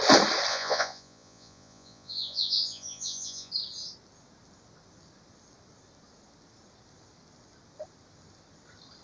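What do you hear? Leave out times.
Cast net (tarrafa) thrown into a shallow creek and worked back through the water: scattered splashes and sloshing.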